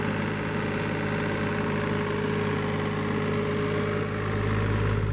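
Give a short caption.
Yanmar 3TNV84 three-cylinder diesel engine of a John Deere 3225C mower idling steadily.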